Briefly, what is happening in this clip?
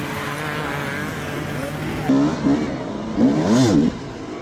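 Several enduro dirt bike engines revving, their pitch rising and falling with the throttle as the bikes pick through a rock section.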